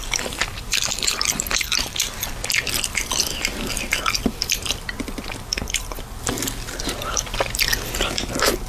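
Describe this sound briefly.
Close-up eating sounds from sea snails in sauce: chewing and an irregular run of many small, sharp clicks as the shelled snails are handled and eaten.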